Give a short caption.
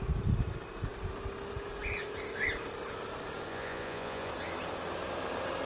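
Tricopter's brushless motors and propellers spinning at low throttle on the bench, a steady hum creeping slowly up in pitch.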